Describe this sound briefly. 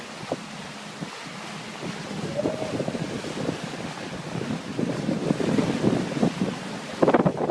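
Wind buffeting the microphone over the rush of sea water past a sailboat's hull.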